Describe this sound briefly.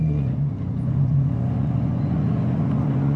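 A vehicle engine running loudly close by.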